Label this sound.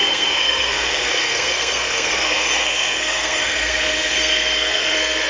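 hand mixer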